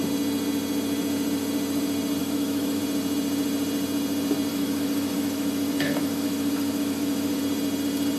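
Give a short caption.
A steady electrical hum.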